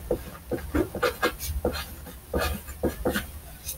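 Pen writing a word on a paper worksheet: faint, short strokes one after another, with a brief pause about halfway through.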